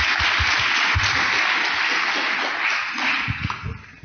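Audience applause that dies away near the end, with a few soft low thumps underneath.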